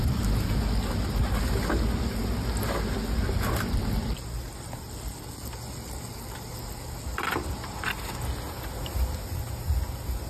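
Donuts frying in hot oil in an aluminium foil pan: a faint sizzle, with a few light clicks.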